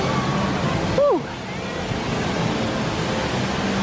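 Artificial waterfall pouring over rockwork in a steady rush, mixed with the murmur of a crowd.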